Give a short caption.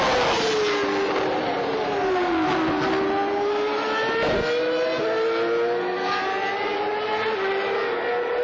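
Several Formula One cars' 2.4-litre V8 engines running on the circuit, their notes overlapping and rising and falling in pitch, over noise from the grandstand crowd.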